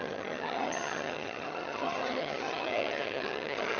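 Basketball bouncing on a hardwood gym floor, soft and faint, as a player dribbles at the free-throw line before shooting. A low murmur of spectators' voices fills the hall.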